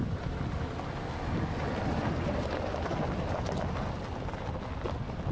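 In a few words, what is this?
wind, freight train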